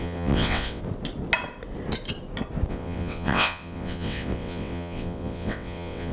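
Knife and fork scraping and clinking against a ceramic serving platter while shredding tender pulled pork. Two sharper metallic clinks ring briefly, about one and a half and three and a half seconds in.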